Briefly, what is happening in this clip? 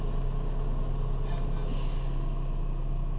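Heuliez GX 127 city bus's diesel engine idling at a standstill.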